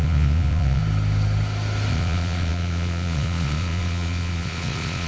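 Audi RS6 C6's twin-turbo V10 idling steadily, freshly started and warming up.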